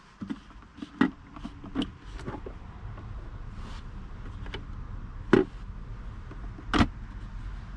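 Car doors and fittings being handled: a run of clicks and knocks, then two heavier thuds about five and six and a half seconds in, over a steady low hum.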